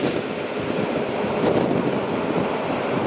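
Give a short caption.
Narrow-gauge Rhaetian Railway train heard from an open observation car: steady running noise of the wheels on the rails, with wind.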